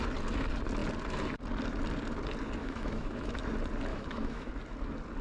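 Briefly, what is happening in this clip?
Mountain bike rolling over a wet, rocky trail: a steady rush of tyre noise and airflow with a low rumble, broken by scattered clicks and knocks of stones and rattling bike parts.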